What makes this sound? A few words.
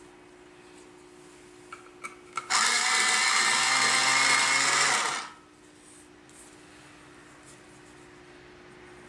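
pencil sharpener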